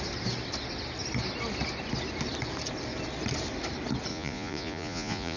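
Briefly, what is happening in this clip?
Basketball bouncing on an outdoor concrete court with players' sneakers running, heard as a few separate thuds.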